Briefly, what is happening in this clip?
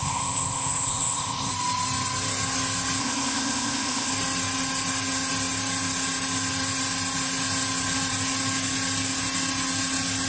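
Electric scooter's 6000 W rear hub motor spinning the lifted rear wheel freely at speed.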